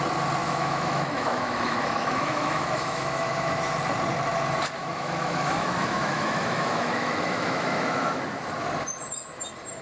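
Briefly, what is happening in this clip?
Side-loader garbage truck's diesel engine running, with the hydraulic system whining steadily as the automated arm grabs and lifts a wheelie bin. The engine and whine rise in pitch several times as the arm works.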